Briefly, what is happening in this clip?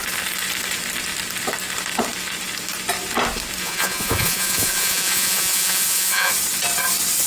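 Eggs and onions sizzling in a hot cast-iron skillet, with scrapes and taps of a spatula as the eggs are turned.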